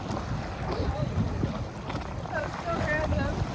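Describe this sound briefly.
Wind buffeting the microphone over small waves lapping at a sandy shoreline.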